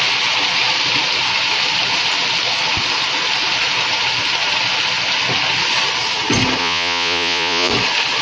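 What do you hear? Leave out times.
Fry jack dough frying in hot oil in a skillet: a steady sizzle, with now and then a click of metal tongs against the pan.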